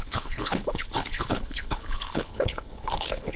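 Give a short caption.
Close-miked crunching and chewing of ice, a dense run of crackles and cracks, with a metal spoon scraping in the bowl.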